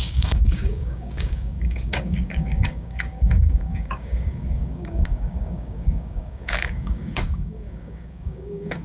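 Keyring with a remote fob being handled at a motorcycle's ignition: scattered faint clicks and light rattles, the loudest two about six and a half seconds in. A few faint short beeps sound about two and a half to three and a half seconds in.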